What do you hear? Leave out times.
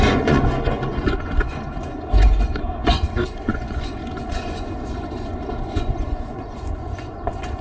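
FPV racing quadcopter in flight, heard through its onboard camera: steady motor whine over rushing wind, with frequent short knocks and crackles.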